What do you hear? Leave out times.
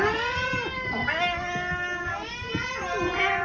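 Several cats meowing at once in long, overlapping, bending calls, begging for food.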